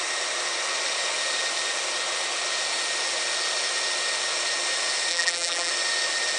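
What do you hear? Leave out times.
Makita 9403 4x24-inch belt sander running continuously on its lock-on button, clamped upside down as a stationary sander: a steady motor and belt rush with a constant high whine.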